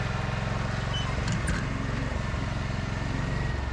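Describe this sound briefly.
Small garden tractor engine running steadily under load as it tows a lawn roller.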